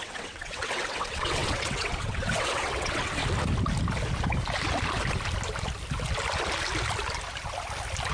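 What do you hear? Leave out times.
Shallow river water rushing and trickling steadily.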